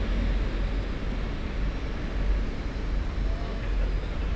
Brussels, Gare du Nord / Noordstation.